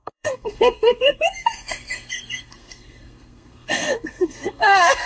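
A click, then a person bursting into hard laughter in quick, rapid bursts. About three and a half seconds in, the laughter grows louder and higher-pitched.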